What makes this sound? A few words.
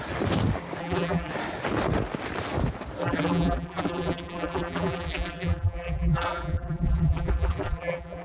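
footsteps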